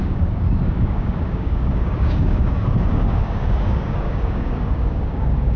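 Car on the move, heard from inside: steady road and engine rumble with some wind noise.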